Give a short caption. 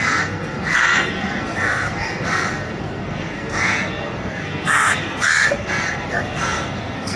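A flock of house crows cawing: many short calls from several birds in quick succession.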